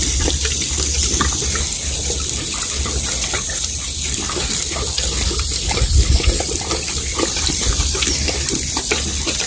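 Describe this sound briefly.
Water running steadily from a garden hose spray nozzle while a Saint Bernard drinks straight from the stream, with a few brief wet clicks of its mouth at the nozzle.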